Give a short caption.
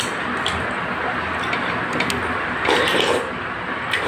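Eating noises.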